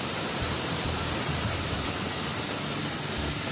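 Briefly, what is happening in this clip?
DeWalt circular saw running steadily with an even noise while its spinning blade is plunged down into a board, cutting a slot for the blade to sit in.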